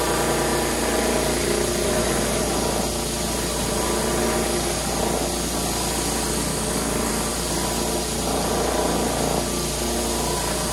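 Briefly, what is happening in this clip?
Pressure washer running steadily while its rotary surface cleaner is pushed over wooden deck boards, with the hiss of the high-pressure water jet under the cleaner's hood.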